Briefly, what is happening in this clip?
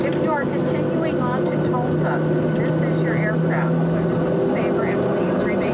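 Cabin drone of a Boeing 737-700 taxiing with its CFM56 engines at idle.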